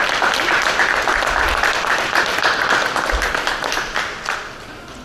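Spectators clapping, the applause thinning out and dying away about four and a half seconds in.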